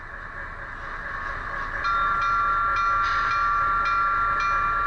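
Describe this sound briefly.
QSI DCC sound decoder in an HO-scale SW7 diesel switcher model.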